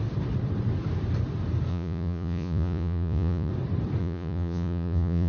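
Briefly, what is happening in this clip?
Running noise heard from inside a passenger coach of the KA Argo Cheribon intercity train: a steady low rumble of wheels on rail with scattered clicks and knocks, as the train runs into its final station.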